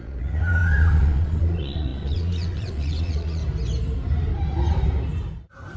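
Birds calling: short whistled notes and a quick run of high, falling chirps, over a steady low rumble. The sound drops out suddenly for a moment near the end.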